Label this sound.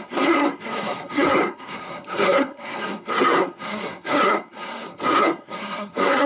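hand saw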